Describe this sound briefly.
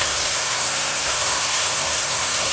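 Raw bacon strips sizzling steadily in a hot frying pan preheated on high as more strips are laid in, with a steady low hum underneath.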